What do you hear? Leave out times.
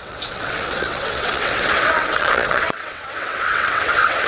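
Steady rush of a moving yakatabune pleasure boat: wind on the microphone and water running past the hull, with the boat's engine underneath.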